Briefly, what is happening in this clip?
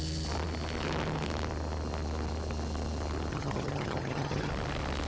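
A hexacopter's six electric motors and propellers running at full throttle, heard from the camera mounted on the craft: a loud, steady buzzing drone over a rushing hiss. The pitch shifts a few times as the throttle changes.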